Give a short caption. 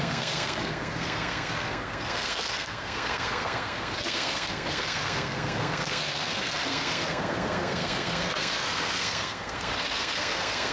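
River water lapping and slapping in irregular small splashes, with wind on the microphone.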